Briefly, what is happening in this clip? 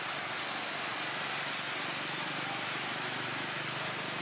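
Jet engines of a Boeing 737 Next Generation airliner landing and rolling out: a steady rushing roar that swells gently without clear single events.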